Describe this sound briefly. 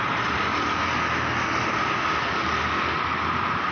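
Road traffic on a busy multi-lane street: cars and motorcycles passing in a steady stream, swelling and easing as vehicles go by.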